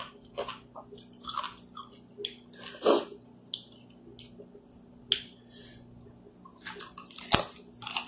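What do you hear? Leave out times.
Close wet chewing and lip-smacking of a person eating tum teen gai, a spicy chicken-foot salad with rice noodles, by hand. Irregular short smacks and crunches come throughout.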